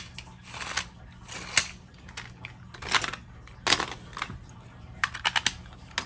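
Plastic Beyblade launchers and a launcher grip being handled: a few short scraping swishes, then a cluster of sharp plastic clicks near the end.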